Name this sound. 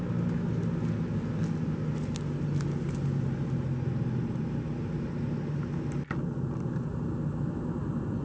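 siren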